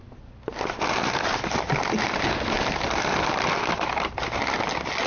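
Crumpled packing paper and a clear plastic bag crinkling and rustling as they are disturbed, a dense crackle that starts just under a second in and goes on without a break.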